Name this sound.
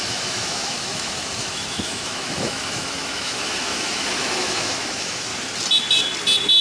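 bus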